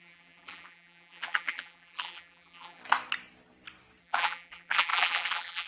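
Plastic snack bag of Chippy corn chips crinkling as it is picked up and handled, with the chips rustling, in irregular bursts; the longest and loudest comes near the end.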